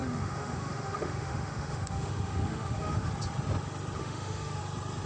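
Small motorcycle engine running steadily as the bike rides along.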